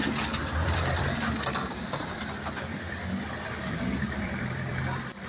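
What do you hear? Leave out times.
Off-road 4x4's engine running at low revs, heard from inside the cabin.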